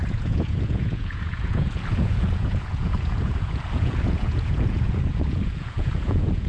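Wind buffeting the microphone in uneven gusts over the rush of sea and wake churning past the stern of a sailboat running downwind.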